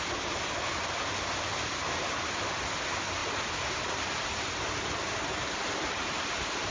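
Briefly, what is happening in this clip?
Steady rush of Pinaisara Falls, Okinawa's tallest waterfall, pouring into its plunge pool.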